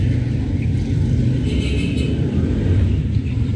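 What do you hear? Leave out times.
Quails giving short chirping calls.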